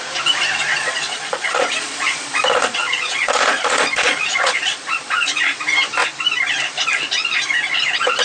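Soft-faced mallet knocking a wooden frame rail down onto its joints: a series of sharp taps, loudest in a quick cluster about three to four seconds in. Small birds chirp in the background.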